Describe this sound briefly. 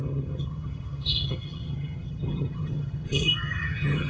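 Motorcycle engine running at riding speed, with wind rumble on the helmet-mounted microphone and street traffic around.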